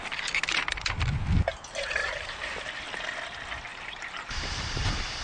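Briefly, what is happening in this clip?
Clicks and clatter of a remote-canister gas stove's metal legs being unfolded.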